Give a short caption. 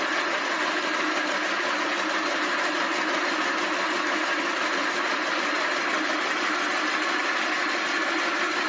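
Rope braiding machine running at a steady pace, winding braided rope onto its take-up spool: an even, continuous mechanical running noise with no change or pause.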